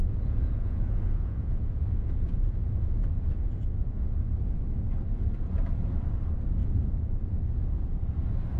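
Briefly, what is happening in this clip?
Steady low rumble inside a Mercedes Actros truck cab at motorway cruising speed: engine drone mixed with tyre and road noise.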